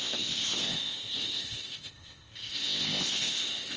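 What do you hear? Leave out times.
K'nex roller coaster train on 3D-printed ball-bearing wheel assemblies rolling along plastic K'nex track.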